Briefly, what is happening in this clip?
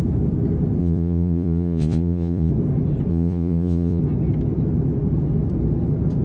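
Steady low drone of cabin noise inside an Airbus A330-900neo airliner in flight: its Rolls-Royce Trent 7000 engines and the rush of air, heard from a seat over the wing.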